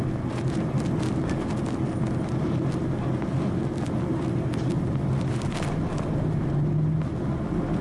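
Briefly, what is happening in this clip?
Mitsubishi Fuso PA-MK25FJ bus's diesel engine running as the bus drives, with road rumble.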